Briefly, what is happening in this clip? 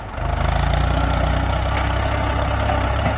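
Ford 6610 tractor's four-cylinder diesel engine running steadily under load while pulling a disc plough through dry soil.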